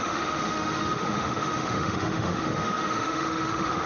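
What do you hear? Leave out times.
Engine of a motorized outrigger boat (bangka) running steadily underway.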